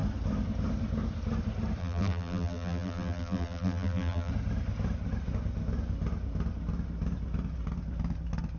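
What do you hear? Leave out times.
Harley-Davidson Road Glide's Milwaukee-Eight V-twin running at a steady speed through an aftermarket exhaust.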